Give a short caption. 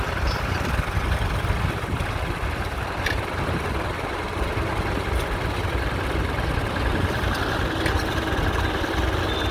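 1959 McCormick International Harvester B275's 2.3-litre four-cylinder diesel engine running steadily under load while pulling a plough through the soil, slowly growing louder.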